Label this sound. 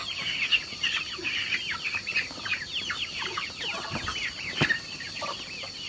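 chicken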